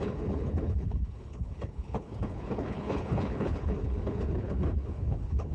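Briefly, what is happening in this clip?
Steam train running on rails: a steady low rumble with irregular clicks of the wheels over the rail joints.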